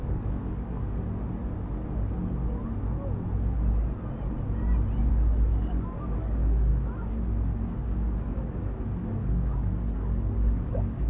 Lai, Pärnu, Pärnu maakond, Eesti - Inside the pipe of the concrete block
Inside the pipe of the concrete block. On the bank of the Pärnu river. Some children play nearby. Weather was quite stormy. Mic was placed in the pipe. Recorder: Zoom H6, MSH-6 mic capsule
11 October 2019